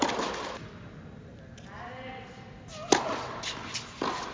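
Tennis ball being hit during a doubles rally in a large indoor tennis hall: a few sharp racket-on-ball pops, the loudest about three seconds in and another about a second later.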